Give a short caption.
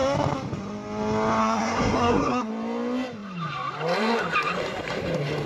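Rally car engine revving hard, its pitch climbing and dropping again and again as it accelerates and lifts.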